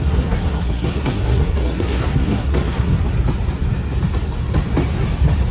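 Passenger train running at speed, heard from inside the coach by an open window: a loud, steady rumble and rattle with irregular clicks and knocks from the wheels and carriage.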